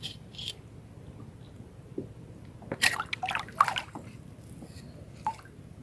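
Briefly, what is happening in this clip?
Underwater sound through a camera underwater.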